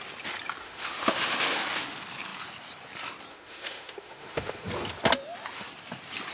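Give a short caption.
Fishing gear being handled in a vehicle's back seat: rustling of bags and clothing with scattered clicks and knocks.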